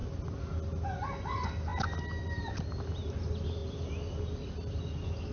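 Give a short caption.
Birds calling in the background.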